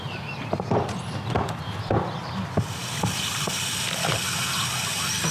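Garden hose watering wand spraying water into the top of a vertical planter, a steady hiss that starts about two and a half seconds in. Before it, a few sharp clicks and knocks.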